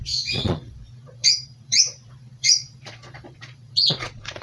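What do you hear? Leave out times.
A small bird chirping.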